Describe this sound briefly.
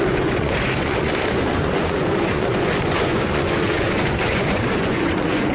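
Heavy wind rush over the microphone, with a Bajaj Pulsar 200NS's single-cylinder engine running at a steady high pitch, at about 100–110 km/h.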